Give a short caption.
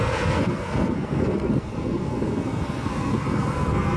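Airbus A319 jet engines running at taxi power, with wind buffeting the microphone.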